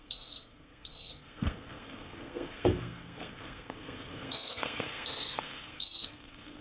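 A 12 V power inverter's alarm beeping in two sets of three short, high beeps, with a couple of soft knocks between the sets. It is the low-battery fault warning: the battery has been drained down to the inverter's 10.5 V cutoff, and the inverter has shut off its output.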